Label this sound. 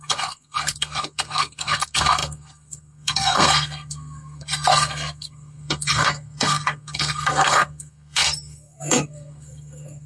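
ladle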